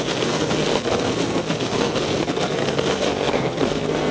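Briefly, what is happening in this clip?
Dirt bike engine running under way on a gravel track, buried in a constant rush of wind and tyre noise.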